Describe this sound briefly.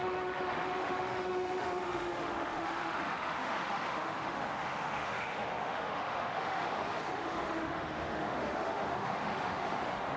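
Steady motorway traffic: lorries and cars passing on a dual carriageway, a continuous rush of tyres and engines.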